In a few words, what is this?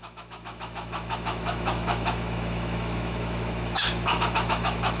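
squirrel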